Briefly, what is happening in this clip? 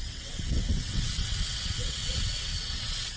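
Wind on the microphone.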